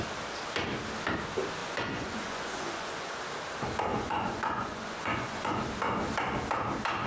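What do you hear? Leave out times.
Hammer blows on the wooden top rail of a sheep hurdle.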